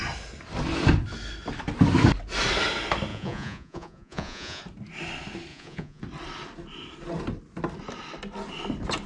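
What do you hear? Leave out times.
Electrical cable being pulled through holes in wooden wall studs, rubbing and scraping against the wood in a long string of irregular strokes.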